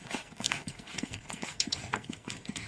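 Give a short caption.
A flying fox (Pteropus fruit bat) eating chopped fruit from a bowl.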